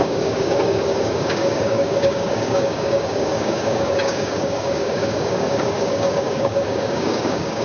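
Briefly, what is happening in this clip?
Narrow-gauge steam train on the move, heard right behind the smokebox of 2-10-2 tank locomotive 99 236: a steady rumble and rattle of wheels on rail with occasional clicks.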